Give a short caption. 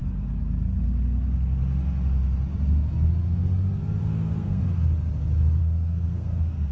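Diesel engine of an Optare Olympus double-decker bus pulling under load, heard from inside the passenger saloon.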